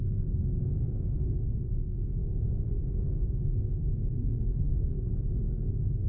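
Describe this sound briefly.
Steady low rumble in the cabin of a Hawaiian Airlines Airbus A330 taxiing, with its Rolls-Royce Trent 700 engines at low power giving a steady hum over the rumble.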